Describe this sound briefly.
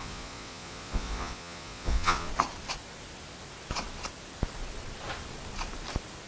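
Hand screwdriver turning screws into the plastic switch housing of a central vacuum hose handle: irregular short clicks and brief scrapes with pauses between them, along with handling of the plastic handle.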